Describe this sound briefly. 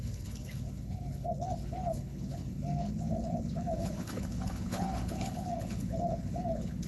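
A flock of spotted doves cooing, many coos overlapping in a near-continuous chorus.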